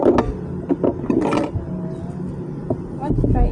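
Oyster shells knocking and clicking against each other and the plate as they are picked up: a few sharp clicks, with low voices in between.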